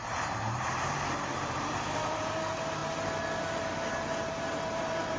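Heavy diesel trucks' engines running hard under full load as a Ural and a KAMAZ pull against each other through a tow bar. A steady high whine joins the rumble about two seconds in.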